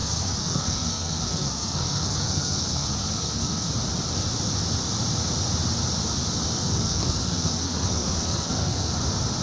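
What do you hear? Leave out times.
Dense chorus of Brood XIV periodical cicadas: a steady, high-pitched droning hiss that holds unbroken throughout.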